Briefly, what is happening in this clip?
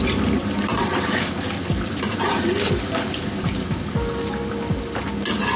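Chicken and cream sizzling in hot oil in an aluminium karahi while a metal slotted spoon stirs and turns it. The spoon scrapes and knocks against the pan now and then, about half a dozen times.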